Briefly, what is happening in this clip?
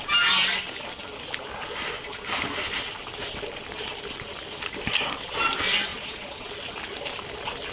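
Steady trickling, splashing liquid sound.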